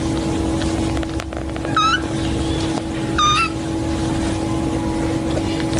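A newborn kitten mewing twice, two short high-pitched cries about a second and a half apart, over a steady low hum.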